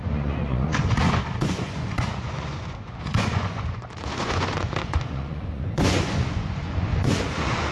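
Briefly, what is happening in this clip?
Aerial firework shells bursting one after another.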